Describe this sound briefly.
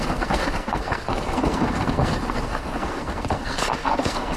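Mountain bike riding fast down a dirt singletrack: knobby tyres crunching over dirt, rocks and roots, with the bike's frame and parts clattering over many small knocks and bumps.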